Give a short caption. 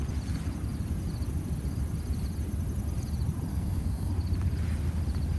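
Insects chirping in a steady series of short, high pulses over a low, steady rumble.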